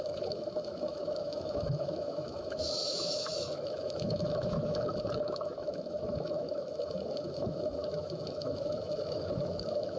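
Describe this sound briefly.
A scuba diver breathing through a regulator, heard underwater.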